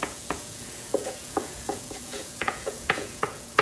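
Scattered light clicks and ticks, a few a second and irregular, from handling the batter pitcher and skillet on the stove.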